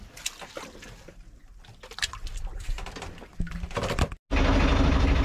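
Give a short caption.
Irregular clicks, knocks and rustling of a baited longline and its hooks being paid out of a crate over the side of an outrigger boat, over gusty wind and water noise.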